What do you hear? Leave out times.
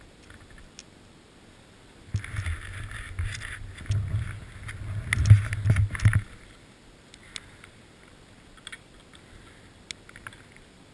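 Skis sliding and scraping over snow, with wind rumbling on an action camera's microphone. The noise comes in two stretches.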